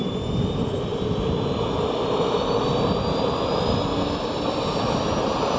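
Small model jet turbine engine spooling up: a thin whine rising steadily in pitch over a rushing noise.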